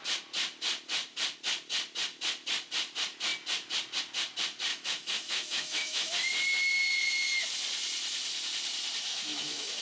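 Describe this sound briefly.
Steam locomotive pulling away.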